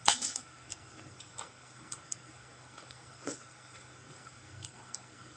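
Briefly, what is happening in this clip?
People eating by hand, close to the microphone: chewing and lip-smacking heard as scattered soft clicks.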